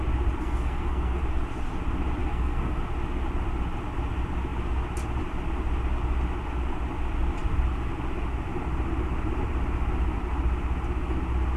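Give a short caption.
Steady low rumble and hiss of background noise, with a few faint clicks scattered through it.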